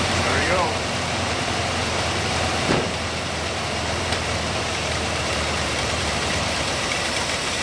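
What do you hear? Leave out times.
Dodge truck's 318 V8, fitted with a new aftermarket four-barrel carburettor, running.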